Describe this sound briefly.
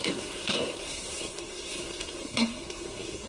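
Sliced onions sizzling in oil in a large stainless steel pot while a metal slotted spoon stirs them, scraping and knocking against the pot several times.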